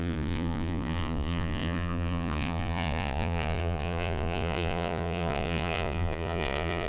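An aircraft flying over, its engine drone sliding slowly down in pitch as it passes, over steady wind rumble on the microphone.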